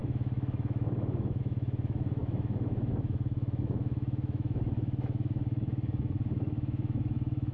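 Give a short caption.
Motorcycle engine running steadily under way, with occasional short knocks.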